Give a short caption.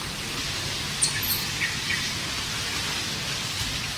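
Outdoor ambience: a steady hiss with a few brief, high chirps scattered through it.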